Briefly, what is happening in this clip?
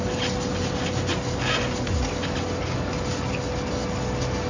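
Small scratching and rubbing sounds as hands and a T-handle tyre reamer work over a car tyre's tread at a puncture, with many light clicks, over a steady low hum.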